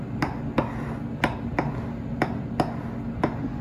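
A metal fork pricking raw pie dough in a pie plate, its tines clicking against the dish beneath about three times a second: the crust being docked so it won't bubble in the oven. The clicks stop shortly before the end.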